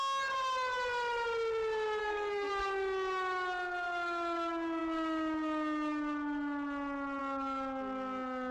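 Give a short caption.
American Signal T-128 tornado siren sounding a test, holding a steady two-tone wail that swells and fades in loudness.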